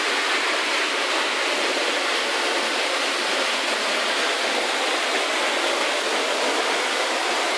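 Giessbach Falls pouring down at close range: a loud, steady rush of falling water with no let-up and little deep rumble.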